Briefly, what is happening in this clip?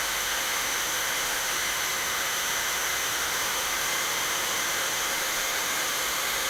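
Parkside PSTK 800 C3 800 W jigsaw cutting through a wooden batten with its pendulum action switched off.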